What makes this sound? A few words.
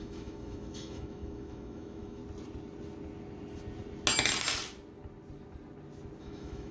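crochet hook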